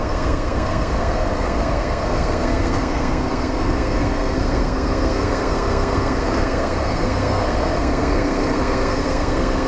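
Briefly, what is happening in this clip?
Aprilia Tuareg 660's parallel-twin engine running at road speed over a gravel track, a steady drone over a constant low rumble.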